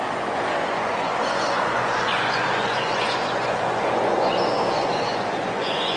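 Steady hiss of outdoor background noise with faint, scattered bird chirps now and then.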